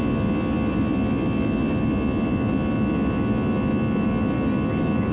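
Jet airliner engines and airflow heard inside the passenger cabin during the climb after takeoff: a loud, steady low rumble with a thin steady whine above it.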